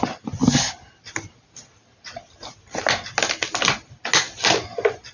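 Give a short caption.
Irregular clicks, taps and rustling from objects handled close to the microphone, ending with a drink from a plastic water bottle.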